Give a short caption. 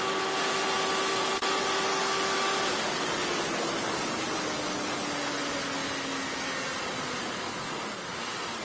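Sport motorcycle engine held at high revs at very high speed, its note rising slowly.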